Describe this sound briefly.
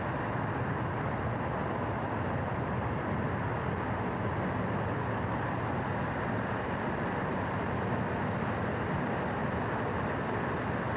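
F-1 rocket engine gas generator, a liquid-oxygen and kerosene burner, hot-firing on a test stand: a loud, steady rush of combustion noise from deep rumble up to hiss, with no change in level.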